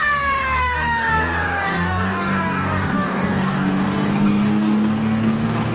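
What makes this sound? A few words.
fire engine siren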